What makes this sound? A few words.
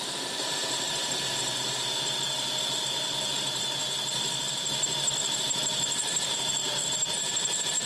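power drill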